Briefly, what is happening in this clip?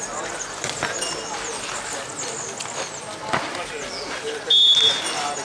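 Nohejbal rally on a clay court: the ball being kicked and bouncing, giving sharp knocks scattered through.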